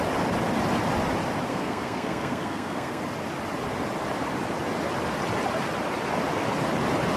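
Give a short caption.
Small sea waves breaking and washing up a sandy beach.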